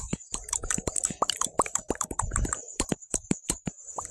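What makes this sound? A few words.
mouth clicks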